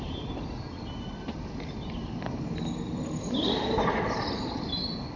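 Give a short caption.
Wild songbirds singing and chirping in short phrases over a steady low background rumble.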